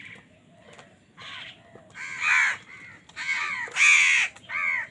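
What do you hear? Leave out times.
Several house crows cawing over and over, short harsh caws coming in quick runs and overlapping from different birds, as they compete for food.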